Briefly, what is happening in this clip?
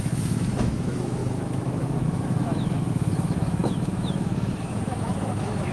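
A vehicle engine idling steadily, a low, even running sound.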